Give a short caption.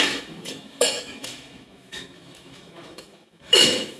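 Stainless steel cocktail shaker tins clanking and clinking as they are handled, tossed and caught in flair bartending practice.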